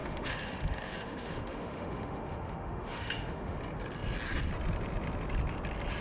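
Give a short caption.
Spinning reel being cranked in against a heavy fish on the line, its gears giving a fast, rapid ticking.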